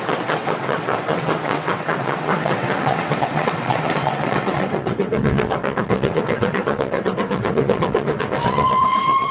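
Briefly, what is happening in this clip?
LNER Thompson B1 class 4-6-0 steam locomotive working a passenger train, its two-cylinder exhaust beating rapidly and evenly.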